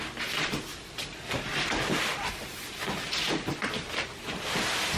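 Corrugated cardboard shipping box being pulled back and torn by hand around the boxed iMac. Irregular crackles, scrapes and rustles, the loudest about two seconds in.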